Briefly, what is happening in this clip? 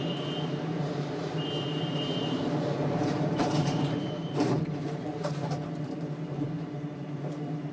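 Steady electrical hum inside a standing SkyTrain suspended-monorail car.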